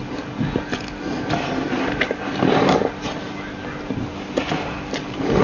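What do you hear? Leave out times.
Mouth sounds of someone eating dry cornflour through a straw.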